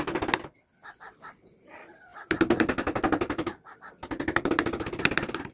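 Carving chisel driven into teak with rapid, evenly spaced light taps, coming in three quick bursts.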